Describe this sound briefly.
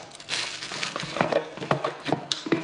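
Cardboard box flaps being opened and a plastic bag crinkling and rustling while a sink basket strainer is unpacked, with scattered clicks and knocks from handling the box and parts.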